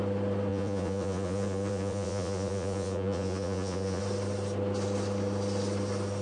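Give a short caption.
Pillar drill motor running steadily as a makeshift lathe drive, spinning a wooden dowel.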